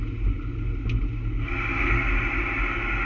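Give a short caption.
Engine and road noise of a vehicle under way.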